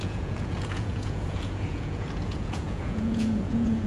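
Steady low hum and rumble of a sandwich shop's refrigerated counters and fans, with scattered light clicks and clinks of tongs and metal trays. A low wavering tone joins about three seconds in.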